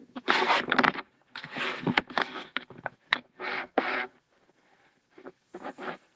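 Rabbits scuffling and scrambling: four short bursts of scraping and scratching, with pauses between.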